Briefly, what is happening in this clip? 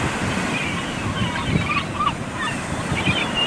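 Ocean surf breaking on a sandy beach, with wind buffeting the microphone.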